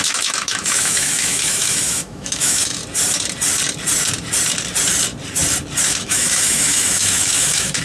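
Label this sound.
spray can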